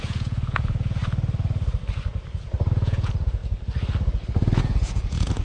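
A small engine running steadily with a rapid low throb, dipping briefly near the end.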